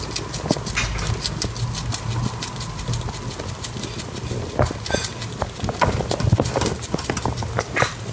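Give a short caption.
A hamster gnawing and chewing a piece of raw carrot: faint, irregular crunching clicks.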